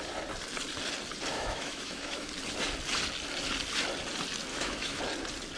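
Mountain bike rolling along a track: steady tyre noise with wind on the helmet camera, with brief louder scuffs now and then.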